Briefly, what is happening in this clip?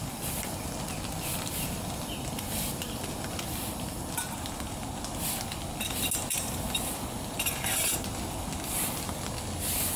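Small stainless steel cups and a camp pot clinking and knocking as they are picked up and set down.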